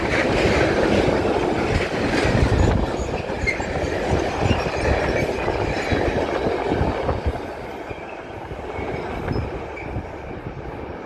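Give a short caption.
Freight train passing close by.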